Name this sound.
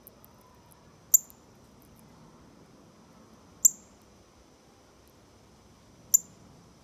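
cardinal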